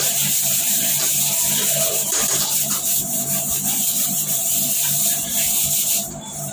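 Whiteboard duster wiping marker writing off a whiteboard: continuous scrubbing strokes that stop about six seconds in, with a sharp knock against the board about two seconds in.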